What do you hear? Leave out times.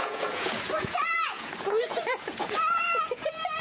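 Water splashing and sloshing.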